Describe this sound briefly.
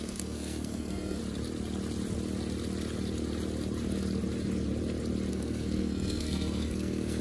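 Small gas engine of a water pump running steadily, feeding a highbanker sluice, with water rushing over the sluice mats.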